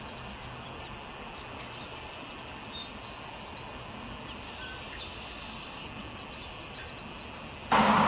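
Outdoor ambience: a steady hiss with scattered faint high bird-like chirps. Near the end it switches abruptly to a louder rushing noise with a low hum.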